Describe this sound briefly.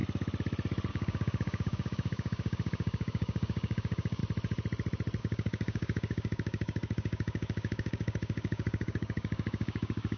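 Yamaha Aerox 155's single-cylinder four-stroke engine idling through an aftermarket Akrapovic carbon muffler with a trioval tip, a steady rapid pulsing.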